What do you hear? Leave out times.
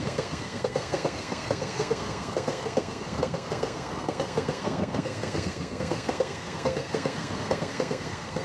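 Indian Railways express train led by an electric locomotive.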